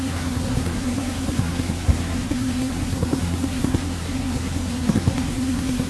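A steady low hum made of a few held tones, with faint irregular crackling clicks over it.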